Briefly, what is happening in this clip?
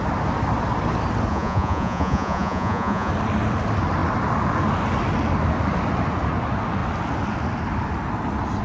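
Steady city traffic noise: cars running along a wet street, their tyres hissing on the road.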